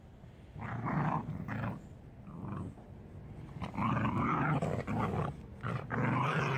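Jindo dogs, an adult and a puppy, growling in play-fighting. The growls come in several rough spurts starting about half a second in, and the longest and loudest is near the end.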